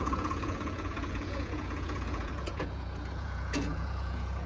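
Tractor diesel engine idling steadily, with two sharp clicks near the middle.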